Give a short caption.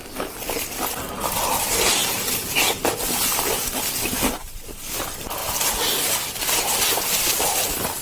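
Close-miked chewing of crispy, sauce-coated fried food: loud, dense crunching.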